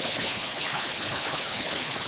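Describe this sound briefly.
Hailstones mixed with rain pelting a lawn and concrete walk: a loud, steady downpour of dense pattering.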